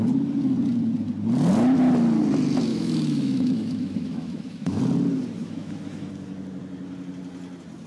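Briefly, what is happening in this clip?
Chevrolet Corvette C6 V8 idling with a steady burble.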